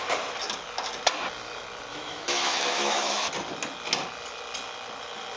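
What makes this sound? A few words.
power drill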